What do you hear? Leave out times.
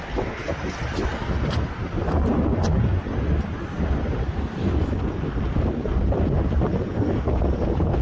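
Wind buffeting the microphone in uneven gusts, a low rumbling noise that swells and fades.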